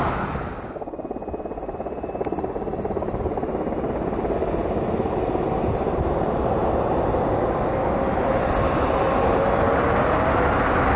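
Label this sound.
jet engine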